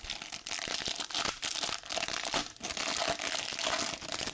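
Silver foil wrapper of a Topps Deco trading card pack crinkling and crackling as it is handled and torn open with the hands. The crinkling stops at the very end.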